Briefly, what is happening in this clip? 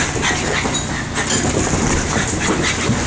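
Six-month-old Bugg puppy (Boston terrier–pug cross) panting and giving short whimpers while playing wildly close to the phone, with irregular scuffs and knocks.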